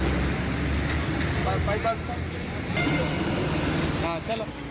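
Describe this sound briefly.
Road traffic and idling vehicle engines with several people talking in the background.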